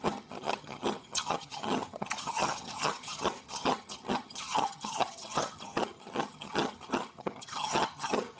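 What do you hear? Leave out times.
Freezer frost being bitten and chewed.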